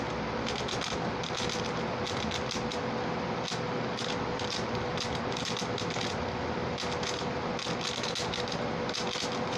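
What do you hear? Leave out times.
Xin Lexin stickerless 3x3 speed cube turned rapidly by hand: quick flurries of plastic clicking and clacking as the layers snap round, coming in irregular bursts with short pauses between. A steady background hiss with a faint hum runs underneath.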